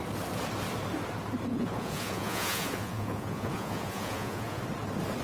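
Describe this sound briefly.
Small motorboat under way, its engine giving a steady low hum beneath the rush of water along the hull. Wind buffets the microphone, with brief louder gusts.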